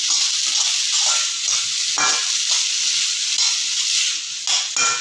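Metal slotted spoon scraping and tossing chopped vegetables around a hot oiled kadai, a stroke about every half second, a few with a brief metallic ring, over a steady sizzle of the vegetables frying.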